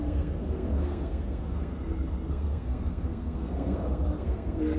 Cra., Medellín, Antioquia, Colombia - Ambiente barrio
Noviembre 9. El Poblado, Transversal 2
6.201793, -75.563104
5:40 am
Coordenadas:
Barrio el poblado, transversal 2
Descripción: Sonido en la madrugada en un barrio en el poblado.
Sonido tónico: Ambiente y sonido atmosfera del lugar.
Señal sonora: Personas que se escuchan hablando a veces en el fondo.
Técnica: Micrófono Estéreo con el celular.
Tiempo: 2:29 minutos
Integrantes:
Juan José González
Isabel Mendoza Van-Arcken
Stiven López Villa
Manuela Chaverra
November 2021